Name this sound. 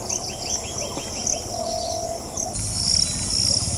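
insect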